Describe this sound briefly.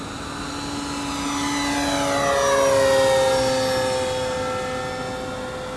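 Electric motor and propeller of an OMP Super Decathlon 55-inch balsa RC airplane whining in flight as it makes a pass.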